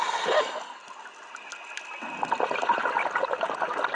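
Scuba diver breathing underwater through an open-circuit regulator. There is a hiss of inhalation in the first second, then a quieter pause, then a stream of exhaled bubbles gurgling and popping from a little past halfway.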